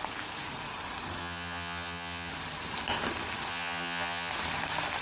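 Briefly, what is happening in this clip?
Chopped onions and whole spices sizzling in hot oil in a black wok, with a steel spoon scraping and clinking against the pan as they are stirred.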